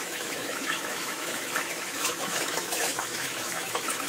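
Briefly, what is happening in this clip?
Kitchen mixer tap running a thin stream of water into a stainless steel sink.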